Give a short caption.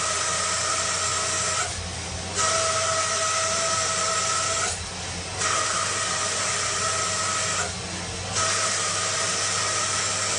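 CNC lathe turning a metal bar in repeated passes: a steady hiss and whine from the cut over the spindle's low hum.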